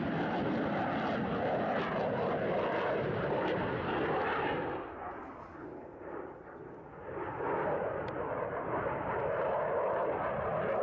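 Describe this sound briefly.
Eurofighter Typhoon's twin EJ200 turbofan engines: loud, continuous jet noise as the fighter manoeuvres close by, its tone sweeping up and down as it passes.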